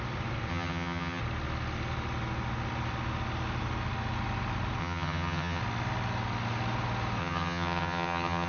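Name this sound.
tractor engine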